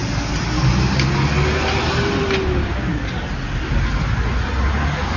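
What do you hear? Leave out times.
Road traffic on a busy city street.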